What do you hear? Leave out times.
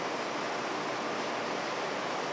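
Steady rushing hiss of a saltwater reef aquarium's water circulation, with a faint steady hum underneath.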